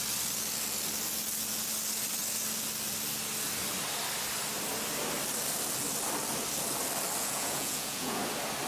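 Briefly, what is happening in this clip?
Car-wash pressure washer spraying.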